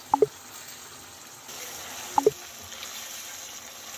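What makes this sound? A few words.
simmering sauce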